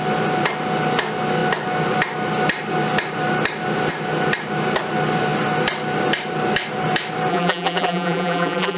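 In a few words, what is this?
hammer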